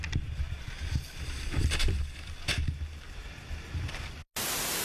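Low rumble with several sharp knocks, then a brief dropout and a short burst of even static hiss that cuts off abruptly into silence.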